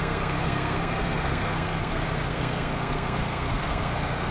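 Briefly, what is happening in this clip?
Motor scooter engine running, its pitch rising and falling as the revs change, with other motorcycles' engines mixed in.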